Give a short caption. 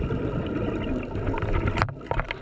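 Underwater camera sound of a scuba diver's breathing.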